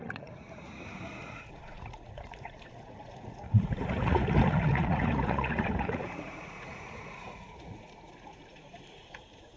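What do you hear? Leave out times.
Scuba diver breathing through a regulator underwater.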